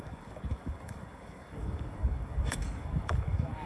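Low rumble of wind on an outdoor microphone, growing louder about halfway through, with two sharp clicks about half a second apart near the end.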